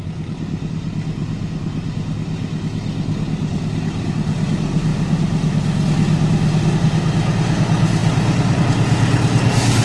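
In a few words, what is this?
diesel locomotive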